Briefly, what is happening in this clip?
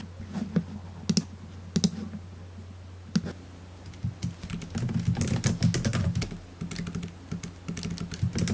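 Typing on a laptop keyboard.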